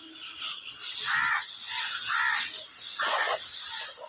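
A crow cawing three times, about a second apart, the third call the loudest.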